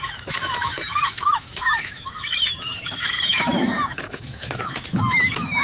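Birds chirping and calling over and over in the background, with the crisp rustle and crinkle of paper being handled and folded.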